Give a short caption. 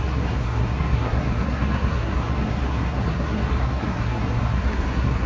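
Crane truck's engine running steadily, a constant low drone with no change in pace while the crane lifts the overturned car.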